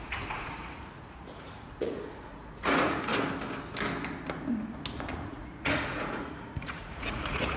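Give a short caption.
Handling noise.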